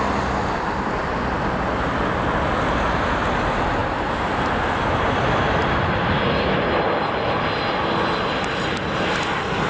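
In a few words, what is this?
jet airliner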